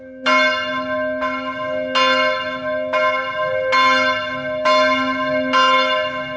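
Church bells ringing, a strike roughly every second over a lingering hum, cutting off suddenly at the end.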